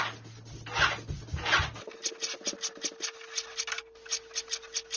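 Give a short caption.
Hand sanding of primed cabinet wood with a sanding sponge.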